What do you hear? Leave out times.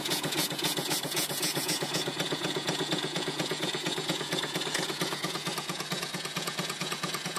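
Single-cylinder Allen steam engine running on boiler steam, its exhaust chuffing in a fast, even rhythm.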